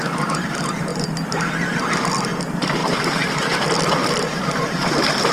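A hooked speckled trout splashing at the water's surface as it is fought toward a kayak. The splashing is faint against a steady hiss of wind and water.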